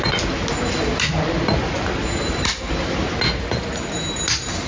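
Heavy butcher's knife chopping through goat leg meat and bone onto a wooden chopping block. The chops are sharp and irregular, roughly one a second, some with a brief metallic ring.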